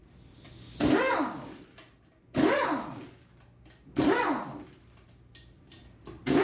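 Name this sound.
animal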